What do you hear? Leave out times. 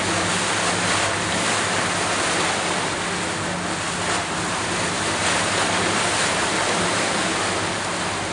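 Steady rush of wind and water on a boat under way, with the low, even hum of its engine underneath.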